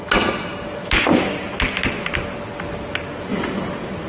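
Snooker cue tip striking the cue ball full-blooded off the cushion, then about a second later the cue ball cracking into the reds, the loudest click, followed by several lighter clicks of snooker balls knocking together as the reds scatter.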